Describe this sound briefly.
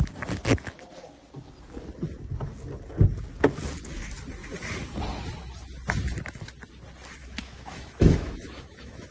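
Muffled handling noise from a lowered, covered camera.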